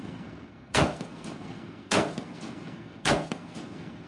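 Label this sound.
rifle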